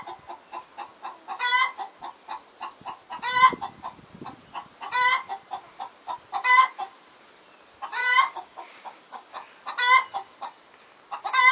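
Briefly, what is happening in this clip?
A Rhode Island Red hen calling over and over.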